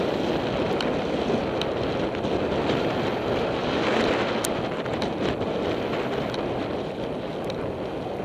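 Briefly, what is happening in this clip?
Wind rushing over the microphone of a camera riding a mountain bike fast down a loose gravel trail, mixed with the rolling noise of tyres on gravel and scattered clicks and rattles from the bike.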